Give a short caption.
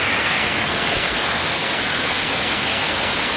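Steady, even rush of a shallow stream running white over rocks.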